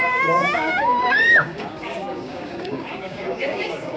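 A high-pitched voice wavering up and down, gliding higher and cutting off after about a second and a half, followed by crowd chatter.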